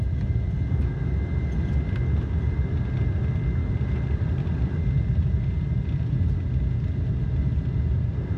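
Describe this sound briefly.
Inside the cabin of an Embraer E190 on its takeoff run: its two turbofan engines are at takeoff thrust with steady high fan tones, over a heavy rumble from the wheels on the runway.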